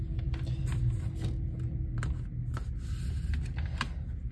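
Hands handling a plastic CD jewel case and its paper booklet: scattered light clicks and rubbing, with one sharper click about four seconds in.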